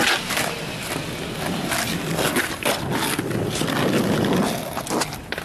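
Skateboard wheels rolling over rough asphalt, a continuous gritty rumble broken by many small sharp clicks and knocks; it fades somewhat near the end.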